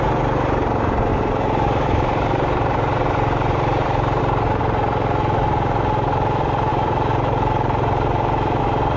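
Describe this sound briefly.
Coleman RT200 minibike's 200cc single-cylinder engine running under way.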